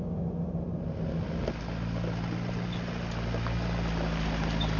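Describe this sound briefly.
4x4 SUV engine running steadily as the vehicle drives, a low drone with road and tyre noise.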